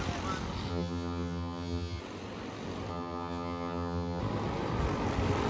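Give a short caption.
A field of racing karts' small engines buzzing around a dirt oval, swelling and easing as the pack comes by and moves away.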